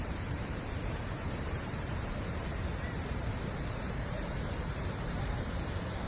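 Muradiye Waterfall's cascades pouring down the rock face into the pool: a steady, loud rush of falling water.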